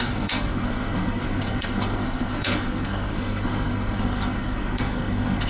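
Irregular light clicks and taps from handling a spiral-coil drink vending machine, the loudest about two and a half seconds in, over a steady low hum.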